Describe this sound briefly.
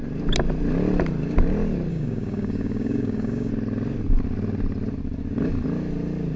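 KTM 950 Super Enduro's V-twin engine pulling the bike up a rocky trail at low speed, its note rising and falling with the throttle.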